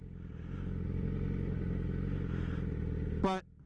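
Sport motorcycle engine running steadily at low speed, slowly growing louder, then cutting off abruptly about three and a half seconds in, followed by a brief pitched sound.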